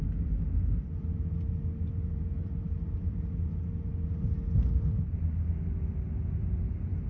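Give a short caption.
Cabin noise of an Airbus A350-900 taxiing, heard through the fuselage: a steady low rumble from the Rolls-Royce Trent XWB engines at idle and the rolling gear.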